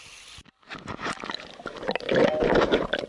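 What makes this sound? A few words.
creek water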